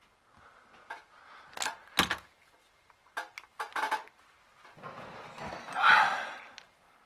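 Pliers clicking and scraping against the brass outlet fitting of a fog machine pump as its rubber extension cap is worked off. There is a series of sharp clicks, the loudest about one and a half seconds in, then a longer rasping scrape near the end.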